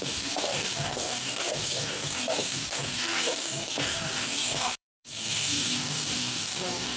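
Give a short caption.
Metal spatula scraping and tapping around a steel wok in quick, uneven strokes while lemongrass paste sizzles in hot oil.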